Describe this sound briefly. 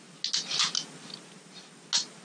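Irregular small clicks and taps from fingers handling the hard drive and its fittings inside an opened Mac mini.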